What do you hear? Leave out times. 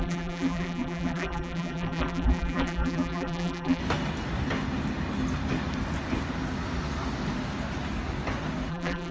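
Corail passenger coaches rolling past at departure: a steady, loud rumble of wheels on the track, with a scatter of light clicks throughout.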